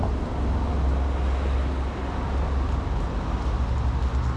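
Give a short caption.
Road traffic: a steady low rumble of vehicle engines on a city street.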